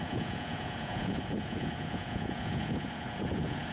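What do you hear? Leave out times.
Excavator diesel engine running steadily, with a few short metal clinks of hooks and rigging hardware. After a brief dropout the engine runs on with a steady whine over it.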